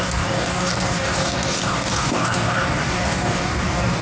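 Steady background hum and noise at a street-side food stall, with a brief rising squeak about halfway through.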